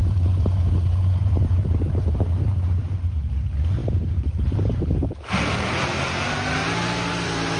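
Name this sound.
drag car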